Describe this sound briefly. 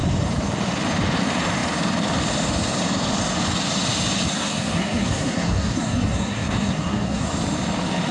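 Airbus H145's twin Safran Arriel 2E turboshaft engines running on the ground during an engine wash: a steady turbine whine with a constant high tone over a broad rumble.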